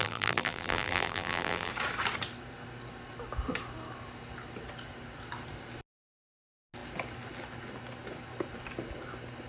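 Crackling, hissy noise with many clicks for about two and a half seconds, then quieter room noise with a low steady hum and occasional clicks. About five and a half seconds in, the sound cuts out completely for about a second, then returns.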